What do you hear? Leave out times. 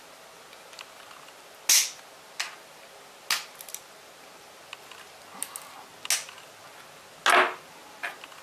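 Sharp clicks and snaps of pliers and small plastic and metal parts being handled while the pieces of a homemade soldering iron are fitted together.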